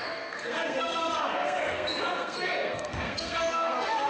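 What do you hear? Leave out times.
A basketball being bounced on a wooden gym floor during live play, with the indistinct voices of players and spectators throughout, in a reverberant hall.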